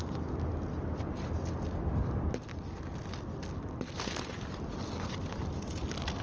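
Hands crushing and crumbling dry sand-cement chunks: a continuous gritty crunching with crumbs pattering down, and two sharp cracks, about two and a half and four seconds in, as pieces break off.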